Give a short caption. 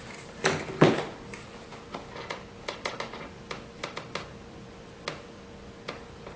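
Light clicks and taps of a small DC fan motor and a soldering iron being handled while a wire is soldered to the motor's terminal.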